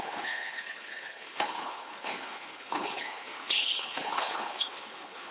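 Tennis rally on a hard court, starting with a serve: sharp racket strikes and ball bounces about every half second to second, about seven in all, with short high squeaks between them.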